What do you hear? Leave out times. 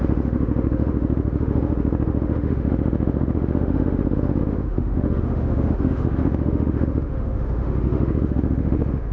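Honda CRF1100L Africa Twin's parallel-twin engine running steadily as the bike rides a gravel track, heard from the bike with wind noise.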